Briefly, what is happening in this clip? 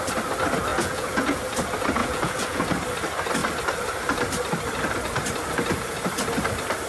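15-inch gauge steam trains running side by side: a steady hiss of steam and running noise, with frequent irregular clicks of wheels over the rail joints.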